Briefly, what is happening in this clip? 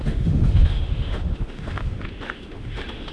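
Footsteps of a person walking on a rough, stony dirt track, an irregular run of crunching steps.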